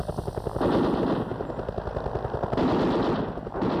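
Combat sound: a helicopter rotor chopping at about ten beats a second, with loud bursts of automatic gunfire about a second in and again near three seconds.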